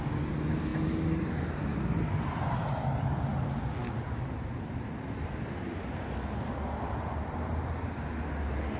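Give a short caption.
Road traffic: cars driving past one after another, each swelling and fading over a steady rumble of engines and tyres.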